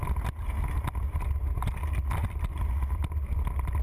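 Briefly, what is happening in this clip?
Mountain bike riding fast down a dirt singletrack, heard from a handlebar-mounted camera: a steady low rumble of trail vibration and wind with many sharp clicks and rattles from the bike over the rough ground.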